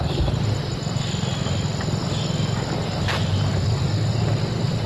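Crickets chirping in a steady chorus, with one short click about three seconds in.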